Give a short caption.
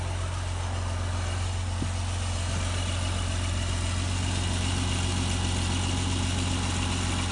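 MerCruiser inboard boat engine idling steadily, run on a hose for cooling water, with its belts and pulleys turning. A freeze plug has popped out of the bottom of the engine block and cooling water is leaking from it, the leak caused by improper winterizing.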